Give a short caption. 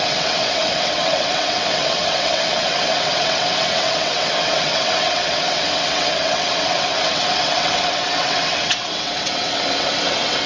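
Kalamazoo K7B abrasive chop saw running under load, its abrasive wheel grinding through a solid round steel bar: a steady tone over a harsh, even grinding hiss.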